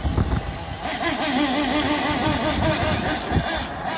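Kyosho Inferno Neo ST 3.0 nitro RC truggy's small glow-fuel engine running, its pitch wavering up and down as the throttle is worked. It gets louder about a second in.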